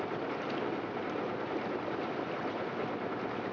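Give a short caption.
Small motor boat under way, heard from aboard: a steady engine drone mixed with the rush of water, unchanging throughout.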